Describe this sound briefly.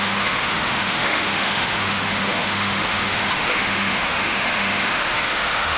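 Aerosol can making line machinery running.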